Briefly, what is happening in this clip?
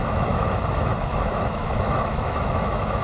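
Harbor Freight propane weed burner rigged as a flamethrower, burning steadily on liquid propane drawn from an upturned tank.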